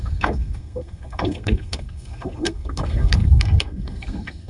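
A low rumble of wind and water around a small open fishing boat, with scattered sharp knocks and clicks as a longline is hauled in by hand. The rumble swells about three and a half seconds in.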